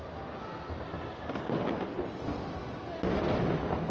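Aerial fireworks shells bursting over a low, continuous rumble. There is a smaller bang about one and a half seconds in, then a sharp, loud boom about three seconds in.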